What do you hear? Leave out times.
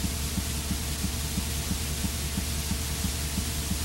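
Steady electrical hum with a fast, even low throbbing and a hiss over it: the background noise of a blank stretch of analog videotape, with no program sound.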